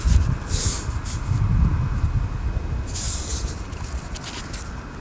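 Close handling noise from fingers moving a small coin over mesh fabric: faint clicks and rustling, with two short hisses, one about a second in and one a little after three seconds.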